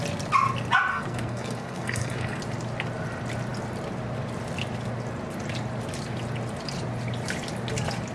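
Kitchen faucet running onto a wet six-week-old Aussiedoodle puppy in a stainless steel sink, with splashing and dripping as it is rinsed. The puppy gives two short cries about half a second in.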